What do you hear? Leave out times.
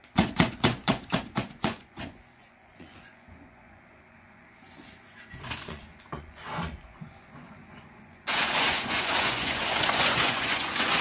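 A rusty steel crosscut saw blade clanking and knocking against cardboard in a run of sharp knocks.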